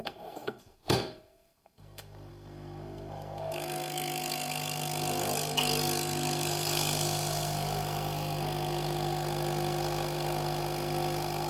Nespresso coffee maker machine, Krups Essenza Mini XN1108.21 model, Recorded with a Zoom H2n.
coffeemachine, coffeemaker, coffee-maker, nespresso, coffee-machine